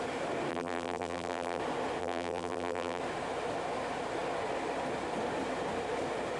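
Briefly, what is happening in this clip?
Nagano Electric Railway local electric train running steadily along the line, heard from inside the car: a continuous rumble of wheels on rail and running gear.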